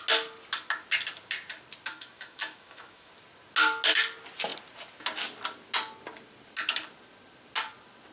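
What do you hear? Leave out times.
Socket ratchet clicking in short irregular runs, with light metal clinks, as the camshaft sprocket nuts and bolts on the timing chain are tightened.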